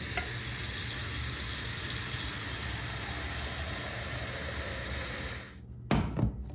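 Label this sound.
faucet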